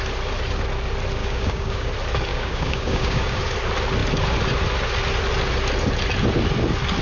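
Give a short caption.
1993 Massey Ferguson 3060's 4.1-litre four-cylinder diesel engine running steadily under load, pulling a four-furrow plough through the soil. A steady whine sits over the engine, and wind buffets the microphone.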